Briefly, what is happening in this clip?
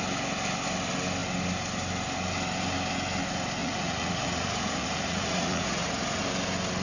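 MTD riding lawn mower engine running steadily as the tractor drives across the lawn mowing.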